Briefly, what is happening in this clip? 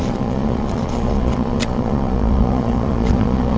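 Steady low machine hum.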